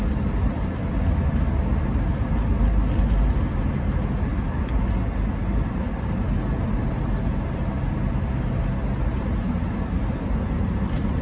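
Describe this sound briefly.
Steady road noise from a moving car: a continuous low rumble of tyres and engine, with no sharp events standing out.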